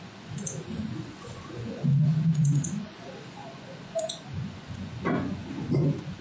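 Computer mouse buttons clicking: a single click, then two quick pairs of clicks, with a brief low hum in between and a couple of soft thumps near the end.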